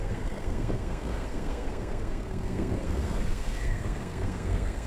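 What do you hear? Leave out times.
Outboard engines running under way, with wind and rushing water over a steady low rumble.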